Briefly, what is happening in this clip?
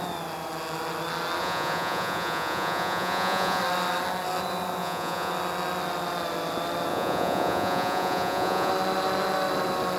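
Quanum Nova quadcopter's brushless motors and propellers whining as they spin up and fly, heard through the craft's onboard camera.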